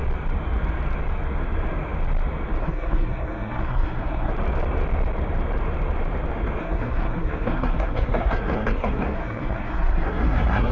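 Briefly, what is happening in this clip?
Freight train of open-top hopper cars rolling past close by: loud, steady clatter and rumble of steel wheels on rail, with frequent sharp clicks.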